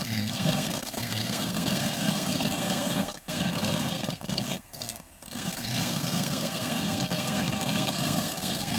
water noises, gutter, may 31, 2008 - Project: "hasenbrot - a private sound diary"